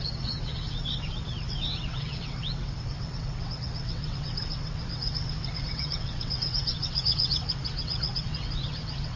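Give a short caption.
Many small birds singing at once in a dense chorus of quick, high chirps and trills.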